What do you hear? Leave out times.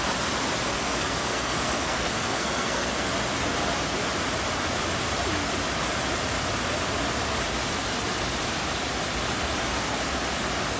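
Steady rush of water from Lincoln Center's Revson Fountain, its rows of vertical jets splashing down into the basin.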